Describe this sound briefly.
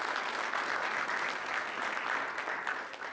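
Audience applause.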